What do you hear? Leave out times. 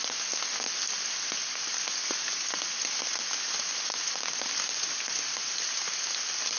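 Heavy rain falling: a steady hiss with frequent sharp, irregular ticks of nearby drops striking.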